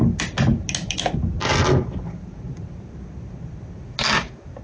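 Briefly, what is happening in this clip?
Small hard plastic bug pieces of a Disney Lion King Pumbaa Pass game clicking and clattering against each other, the table and the plastic Pumbaa figure: scattered sharp clicks.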